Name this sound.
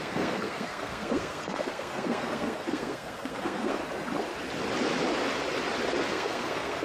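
ocean waves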